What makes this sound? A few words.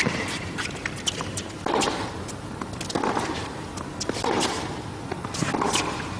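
tennis ball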